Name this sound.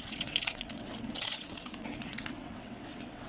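toy makeup brush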